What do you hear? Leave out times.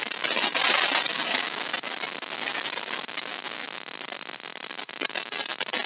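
Handheld compact router running and cutting a deep mortise in a wooden board: a dense, crackling noise of the bit chewing through the wood.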